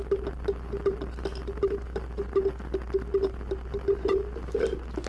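A small clear jar tapped over and over with fursuit paws, about three taps a second, each tap giving a short hollow ring at one pitch. The loudest tap comes about four seconds in.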